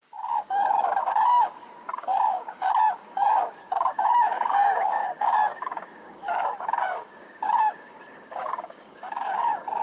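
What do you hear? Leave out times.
Whooping cranes calling.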